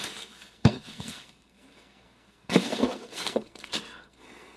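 Items and packaging being handled: rustling, with a sharp click about a second in and a cluster of rustles and knocks around the middle.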